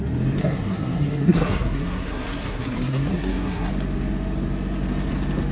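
Suzuki Kei Works' 660 cc three-cylinder turbo engine running steadily as the car rolls slowly, heard from inside the cabin. There is no groaning drivetrain rumble: the noise seems cured by the newly replaced viscous coupling.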